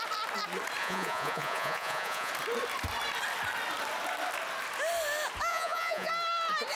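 Studio audience laughing and clapping, with a woman's loud high-pitched laughter rising over the crowd near the end.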